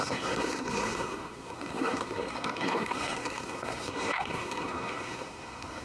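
A dog whining softly a few times, with one sharper, short falling whine about four seconds in, over light rustling.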